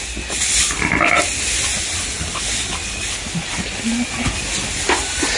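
A sheep bleats once, briefly, about a second in, over the dry rustle of hay being pushed into a metal hay rack.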